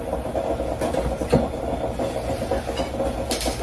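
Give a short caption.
Water sloshing and small knocks in a bag of water as a battery-powered submersible shower pump is handled, over a steady low hum.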